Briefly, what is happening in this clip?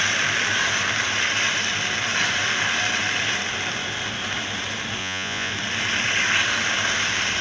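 Minced meat (keema) sizzling steadily in hot oil in a non-stick wok while it is stirred with a spatula.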